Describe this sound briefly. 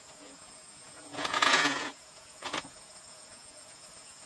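Steady chirring of forest insects.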